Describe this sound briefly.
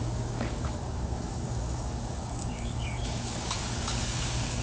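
Raw chicken breasts being laid onto a Weber Smokey Joe's wire grate over hot charcoal: scattered sharp metal clicks and clinks against the grate, with a faint sizzle.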